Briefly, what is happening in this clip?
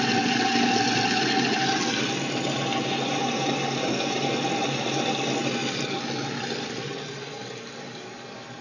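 Kohler Wellworth toilet tank refilling through a Mansfield tilt-style fill valve.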